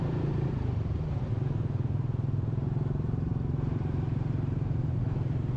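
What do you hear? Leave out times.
Motorcycle engine running at a steady speed while riding, a constant low hum with road noise over it.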